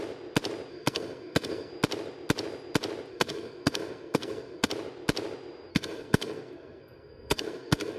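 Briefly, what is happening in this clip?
Brownells BRN-Proto AR-15 replica rifle firing Federal M193 5.56 mm ball in rapid semi-automatic fire.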